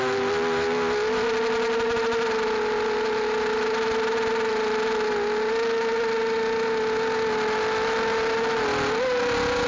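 250-size FPV mini quadcopter's brushless motors and propellers whining loudly in flight, close to the onboard camera's microphone. The pitch holds mostly steady with small dips and rises as the throttle changes, stepping up near the end.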